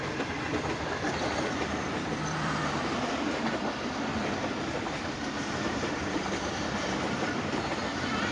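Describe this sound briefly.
Pakistan Railways passenger coaches rolling past at close range: a steady rumble of steel wheels on the rails, with irregular clickety-clack over the rail joints.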